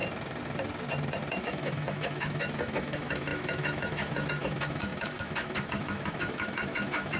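Chipping hammer rapidly tapping slag off a freshly laid stick-weld fillet bead on a steel T-joint, about five sharp metal-on-metal taps a second, starting about half a second in and getting louder toward the end. A low steady hum runs underneath.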